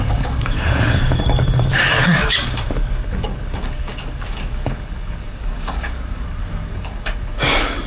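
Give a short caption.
Scattered light clicks and clinks of small hard objects being handled.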